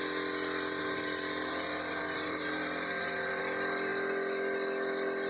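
Compressed-air spray gun hissing steadily as it sprays a clear finish onto a wooden door, over a steady machine hum.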